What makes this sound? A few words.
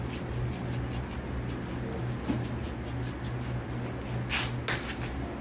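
spice shaker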